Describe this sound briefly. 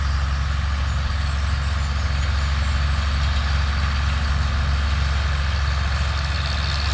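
Engine idling steadily: a low, even hum with a faint regular pulse.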